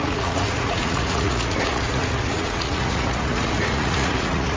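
Hot seasoned water pouring from a pot onto a silicone spatula and over uncooked rice in a pan: a faint, steady pattering trickle.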